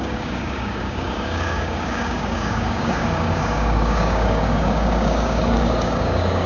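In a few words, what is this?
RC vehicle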